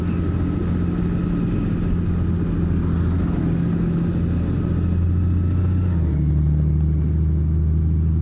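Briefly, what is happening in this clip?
Large motorcycle's engine running steadily under way, its note holding for stretches and shifting in pitch a few times as the speed changes.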